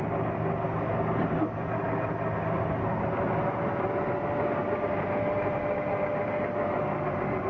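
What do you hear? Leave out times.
Small amusement-park track-ride car running along its guide rail: a steady mechanical hum and rumble, with a faint held whine.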